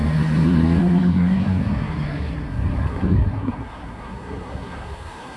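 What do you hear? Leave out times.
Road traffic.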